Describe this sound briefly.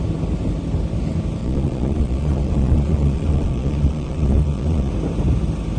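Steady road-traffic noise of car engines running and cars driving past, over a constant low engine hum.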